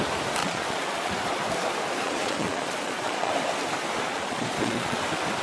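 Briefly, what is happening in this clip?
Caribbean surf washing into rock pools and breaking against jagged shoreline rocks: a continuous rush of water that swells louder now and then as bigger waves hit.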